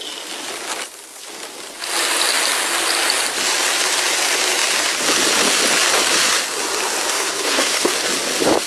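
Steady rain falling on a tarp shelter, a dense run of small drop impacts, getting louder about one and a half seconds in.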